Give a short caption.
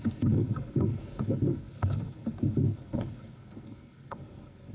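Irregular dull knocks and bumps on a plastic Hobie kayak hull while a just-landed fish is handled and unhooked aboard.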